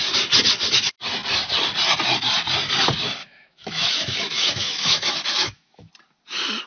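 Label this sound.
woodworking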